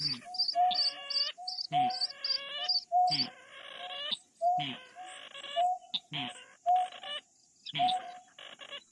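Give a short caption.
Recorded calls of greater painted-snipe and rail mixed together.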